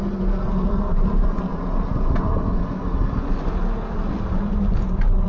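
E-bike riding along a concrete path: a steady motor hum over low wind rumble on the microphone and tyre noise, with a couple of light ticks near the end.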